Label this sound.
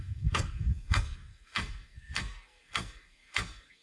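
hammering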